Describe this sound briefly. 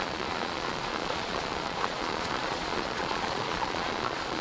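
Steady rain falling in a dense patter.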